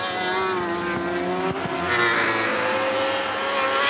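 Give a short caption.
Several 1000cc superbike engines at racing speed, their notes rising and falling again and again through gear changes.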